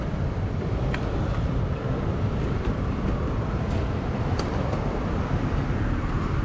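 Motorcycle riding in city traffic: a steady mix of engine and road-traffic noise.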